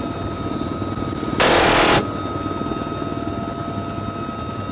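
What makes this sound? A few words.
minigun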